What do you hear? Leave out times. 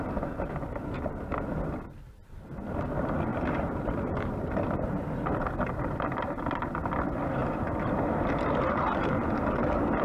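O gauge three-rail model train running along the track, heard from inside one of its carriages: a steady rumble and rattle of wheels with many sharp clicks over the rails.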